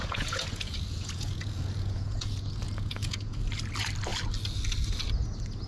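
Shallow river water sloshing and trickling around a wading angler, with scattered small splashes and clicks from handling the fly line and reel, over a steady low rumble.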